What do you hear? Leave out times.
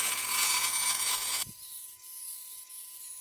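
Bandsaw running, its blade ripping a thin strip of wood along the fence over a steady motor hum.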